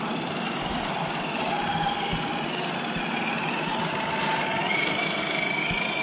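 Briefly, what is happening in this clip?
Radio-controlled scale crawler trucks, a Traxxas TRX-4 Defender among them, driving through loose sand. Their electric motors and gears whine, the pitch rising and falling with the throttle, over a steady hiss.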